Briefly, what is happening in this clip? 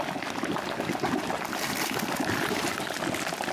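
Boiling mud pool in a geothermal area bubbling: thick mud plopping and popping in many short irregular bursts over a steady bubbling noise.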